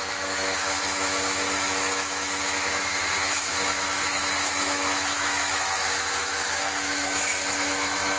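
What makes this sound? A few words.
pressure washer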